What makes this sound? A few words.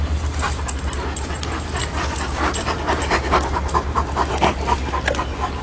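dog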